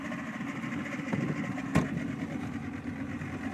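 Engine of the motorboat that tows the banana boat running steadily, with a single sharp knock about one and a half seconds in.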